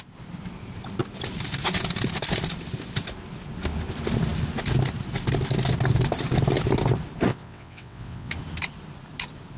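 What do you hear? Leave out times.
Hands patting and pressing pizza dough flat on a floured countertop: soft irregular slaps and taps, coming in denser flurries a few times, with scattered light knocks and clicks.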